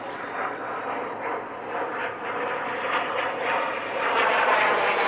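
A PBY Catalina flying boat's twin Pratt & Whitney R-1830 radial engines running as it taxis on the water, growing steadily louder. A high whine rides on top, rising slightly and then dropping near the end.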